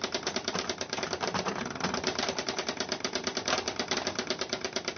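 Bally Eight Ball Deluxe pinball machine clicking fast and evenly, about ten clicks a second.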